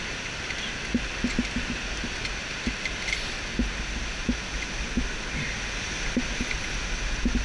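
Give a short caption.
Steady outdoor hiss with wind rumbling on the microphone, broken by a few light clicks and clinks of climbing hardware (carabiners and a rope device) being handled on a harness.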